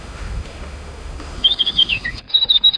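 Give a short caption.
Small birds chirping.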